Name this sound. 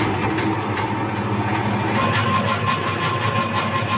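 lathe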